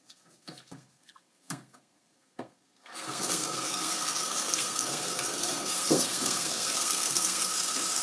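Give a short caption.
A few soft clicks and knocks.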